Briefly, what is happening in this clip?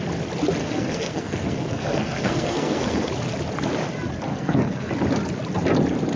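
Small lake waves lapping against the shore in a steady wash.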